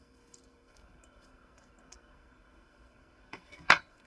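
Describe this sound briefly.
Metal measuring cups and spoons clinking against a metal mixing bowl, half a dozen sharp clinks spread through, one ringing on briefly. A steady low hum runs underneath.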